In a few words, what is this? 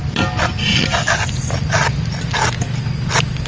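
cleaver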